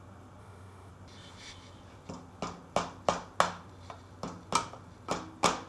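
Crankcase breather cap on a 1944 Briggs & Stratton Model B engine being tapped down with a small hammer. It starts with a little rubbing, then about a dozen sharp taps come at roughly three a second, starting a little over one and a half seconds in, seating the cap snugly.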